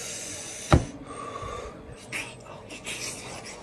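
Close-miked eating noises: breathing and mouth sounds while a hand works food in a bowl, with one sharp knock about a second in.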